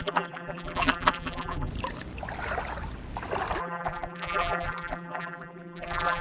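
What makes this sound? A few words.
wading water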